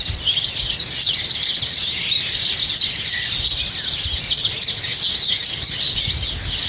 Loudly sparkling sparrows in early spring.